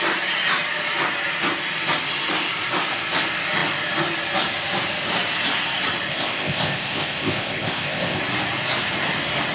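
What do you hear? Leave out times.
Bulleid West Country class steam locomotive 34092 drawing its train slowly past, with a steady hiss of steam from its open cylinder drain cocks.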